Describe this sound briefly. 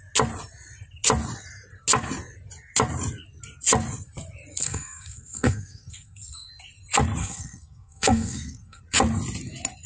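A large knife cutting an onion on a wooden board.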